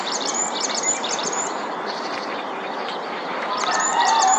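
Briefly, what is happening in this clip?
Varied tit singing.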